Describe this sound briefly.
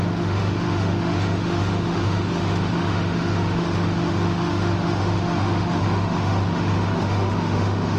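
Small flat-die feed pellet mill and its electric drive motor running while extruding pellets.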